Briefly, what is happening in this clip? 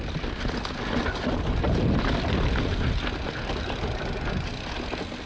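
Giant Trance 29 mountain bike riding over a trail of dry fallen leaves: tyres crunching and rustling through the leaves, with scattered clicks and knocks from the bike over the ground.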